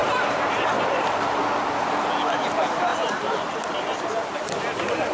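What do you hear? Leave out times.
Players' shouts on a football pitch over steady outdoor background noise.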